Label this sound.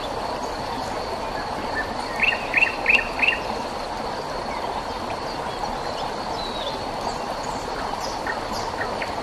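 river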